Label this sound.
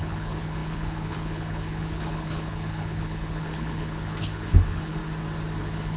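room hum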